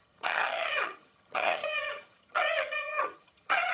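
A man shrieking in panic, four loud high-pitched yelps in a row, each one falling in pitch.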